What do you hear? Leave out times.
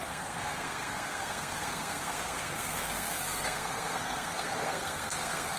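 A bunch of racing bicycles passing close by, their tyres and drivetrains making a steady rushing noise that grows a little louder, mixed with the engine of a car following the riders.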